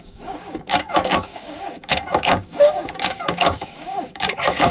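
Hand-lever hydrostatic pressure test pump being worked stroke after stroke, clacking and creaking about twice a second as it forces water into a steel tank to raise the pressure.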